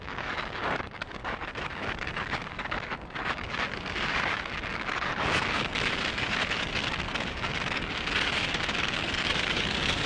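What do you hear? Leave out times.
Mountain bike rolling fast over a gravel track: tyres crunching on loose stones with frequent small knocks and rattles, under heavy wind noise on the microphone.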